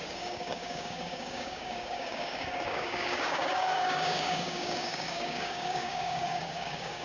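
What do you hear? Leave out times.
Hornby OO gauge Pacer railbus model running on its electric motor: a steady motor whine with wheels rattling over the track joints.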